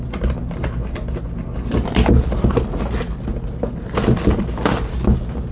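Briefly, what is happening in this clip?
Clear plastic shrink wrap crinkling and tearing as it is pulled off a cardboard box of trading cards, with scattered taps and rustles from the box being handled.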